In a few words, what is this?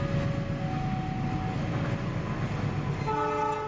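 passenger train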